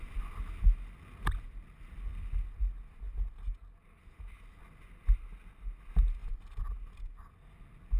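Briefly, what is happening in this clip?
Mountain bike descending a rough dirt trail: wind buffeting the helmet-mounted camera's microphone in uneven low gusts over tyre noise on the dirt, with a few sharp knocks and rattles from the bike over bumps.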